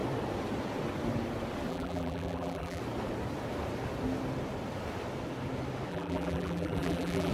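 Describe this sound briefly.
Ocean surf washing over and around shoreline rocks: a steady, even rush of waves.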